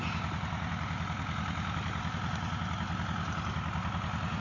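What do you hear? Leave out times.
Tractor engine running steadily at a constant note while it tows a load of felled birch trees.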